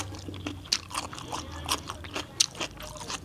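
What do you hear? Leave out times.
Close-up eating sounds of two people chewing chole bhature, puffed fried bread with chickpea curry: a steady run of wet mouth clicks and lip smacks.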